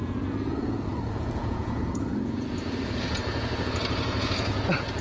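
Off-road trail motorcycle engine running at low speed on a rough dirt track. A rattling wash of noise grows about halfway through, and there is a brief louder sound near the end.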